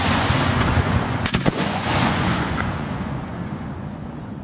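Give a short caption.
Fireworks going off in rapid volleys at close range.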